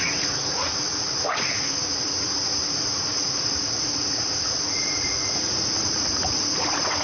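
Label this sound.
insects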